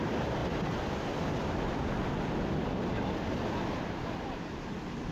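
Ocean surf breaking and washing up a sandy beach, a steady rushing noise.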